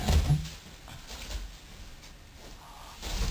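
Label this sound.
animal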